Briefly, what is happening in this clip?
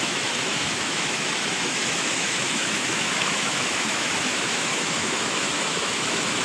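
Water pouring from several spouts of a stone spring tank (kund dhara) into the pool below: a steady rushing splash.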